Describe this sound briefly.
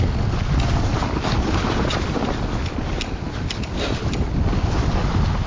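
Wind buffeting the microphone as an e-mountain bike rolls down a snowy singletrack, with tyre rumble and sharp clicks and rattles from the bike over bumps.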